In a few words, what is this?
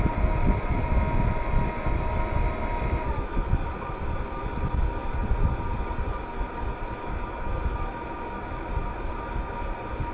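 wind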